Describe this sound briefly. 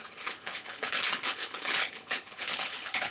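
Crinkling rustles and light clicks of packaging and papers being handled as thin metal cutting dies are taken from their packet.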